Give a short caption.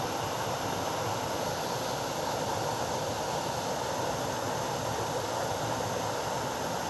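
Small waterfall cascading over rock ledges into a pool: a steady, unbroken rush of falling water.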